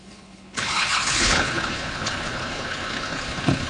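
Land Rover Defender 90's Td5 five-cylinder turbo-diesel engine starting about three-quarters of a second in, running a little louder just after it catches, then settling into a steady idle.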